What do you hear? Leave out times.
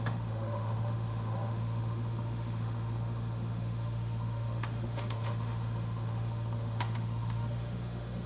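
JCB 3DX backhoe loader's diesel engine running steadily under load while the backhoe digs and loads sand.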